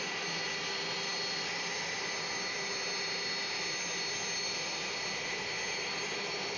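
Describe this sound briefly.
Alouette III helicopter's turbine engine and rotor running on the ground ahead of lift-off.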